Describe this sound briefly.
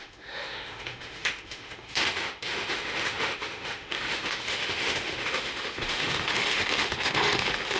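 Plastic Ziploc bag crinkling and rustling as it is handled and pulled apart to get frozen chew toys out.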